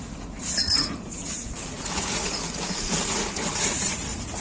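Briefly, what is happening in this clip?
Rhesus macaques feeding at close range: soft scattered clicks and rustles of grain and fruit pieces being handled and chewed, over a steady background hiss.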